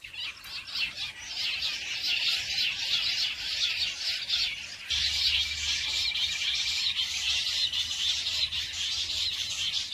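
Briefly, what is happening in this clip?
Jungle bush quail calling: a rapid, high chattering chorus in two long runs.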